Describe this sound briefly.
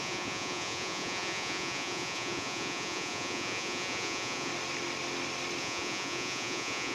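Electric wood crusher, a hammer-mill shredder with a cyclone, running steadily at speed: an unbroken mechanical whirr with several steady tones through it.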